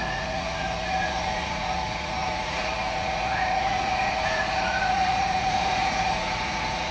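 Steady mechanical drone holding a few tones at a constant pitch, over a low steady hum.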